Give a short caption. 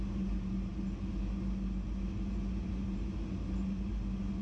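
Steady running noise of a VIRM double-deck electric intercity train at speed, heard inside the driver's cab.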